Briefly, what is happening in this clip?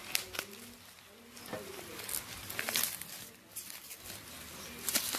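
Parcel wrapping of brown paper, tape and bubble wrap crinkling and tearing as it is pulled and picked open by hand, a run of irregular crackles and rips.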